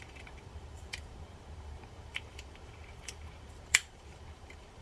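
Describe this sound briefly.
Abu Ambassadeur 5600SX baitcasting reel's free spool release being tripped and re-engaged over and over, giving about a dozen sharp clicks at irregular intervals.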